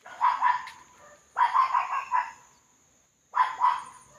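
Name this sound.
dog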